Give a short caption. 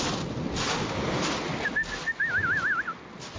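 Footsteps crunching on beach pebbles at a steady walking pace, over wind rumble on the microphone.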